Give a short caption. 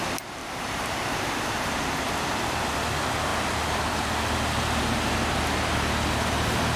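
Floodwater rushing across and alongside a road.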